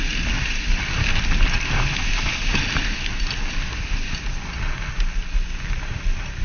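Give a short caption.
Wooden dog sled gliding over a packed snow trail: a steady scraping hiss of the runners on snow over a low rumble, with a few light knocks from the sled.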